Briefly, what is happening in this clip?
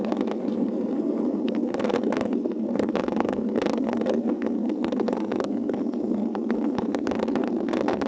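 Wind rush and road vibration picked up by a camera riding on a moving bicycle: a steady, loud rumble with frequent small clicks and rattles from bumps in the road.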